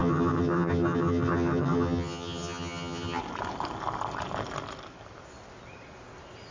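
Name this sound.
coffee percolator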